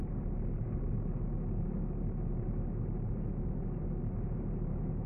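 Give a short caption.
JCB 3DX backhoe loader's diesel engine idling steadily.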